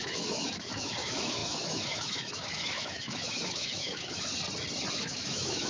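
Passenger train in motion: steady, loud running noise with a strong hiss and no distinct beats or changes.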